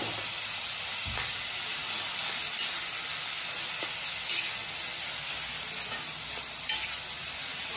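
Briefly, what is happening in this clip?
Shredded banana stem sizzling as it is sautéed in an iron kadai, with a metal spatula clicking and scraping against the pan as it is stirred.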